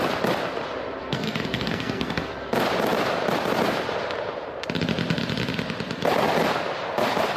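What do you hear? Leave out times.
Aerial fireworks shells bursting into crackling stars, a dense, rapid crackle of many small pops. It comes in several waves that start and stop abruptly.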